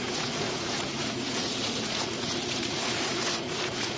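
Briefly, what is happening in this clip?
Nylon shell fabric of a Patagonia DAS Light Hoody being squeezed and scrunched by hand, making a continuous crisp crinkling and crackling. It is the crackle that this face fabric makes around the ears when the hood is worn, a rather unpleasant sound.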